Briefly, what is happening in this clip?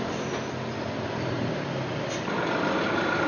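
Heavy diesel articulated trucks passing close by one after another, their engines running under load as they cross a junction, over continuous road traffic.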